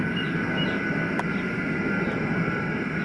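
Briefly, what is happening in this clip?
Homemade gas burner, a torch fed by a small DC blower through a half-inch pipe, running with an oxidizing flame: a steady roar, the sign of more air than the gas can use, the hottest flame setting.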